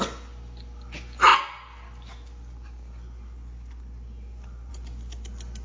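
Corgi puppy giving two short, sharp barks about a second apart near the start, the second louder, over a steady low hum.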